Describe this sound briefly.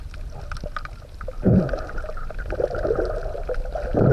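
Underwater sound picked up by an action camera in its waterproof housing: a low steady rumble of moving water, with a few gurgling, bubbling surges.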